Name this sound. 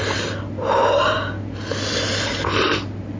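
person eating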